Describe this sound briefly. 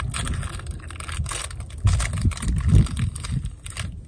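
Wind buffeting the microphone in uneven gusts, with light rustling and handling noises.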